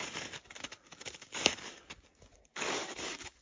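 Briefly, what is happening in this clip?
Footsteps crunching in packed snow, about five steps.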